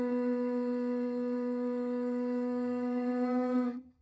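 Conch shell trumpets blown in one long, steady, loud note that cuts off just before the end.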